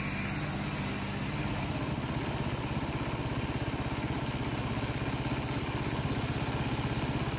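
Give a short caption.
Small garden tractor engine running steadily under load while driving through mud.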